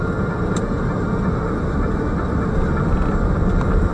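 Steady low rumble of a car on the move: engine and road noise picked up by a dash cam inside the car.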